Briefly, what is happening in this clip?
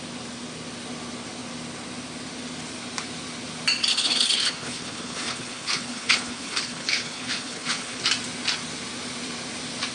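Cauliflower rice sizzling in a nonstick pan over a steady low hum, while dishes and metal utensils clink and clatter.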